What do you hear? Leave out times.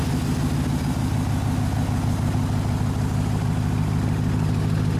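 Pontiac GTO's V8 idling steadily.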